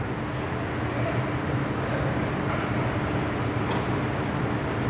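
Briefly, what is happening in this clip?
Steady background noise of an indoor sports hall with a low constant hum, slowly getting louder, and a few faint taps from the players' feet.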